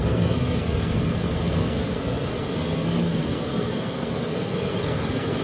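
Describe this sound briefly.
Handheld gas-canister torch flame burning steadily while brazing copper refrigeration pipe at a fridge compressor, a constant hiss with a low rumble that swells a few times.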